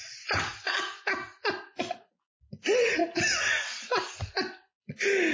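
A man laughing: runs of short, breathy bursts in three spells with brief pauses between them.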